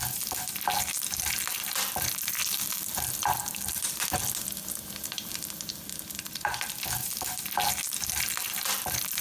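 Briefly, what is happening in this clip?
Curry leaves, cumin seeds and dried red chillies spluttering and crackling in hot oil in a nonstick frying pan, stirred with a wooden spatula.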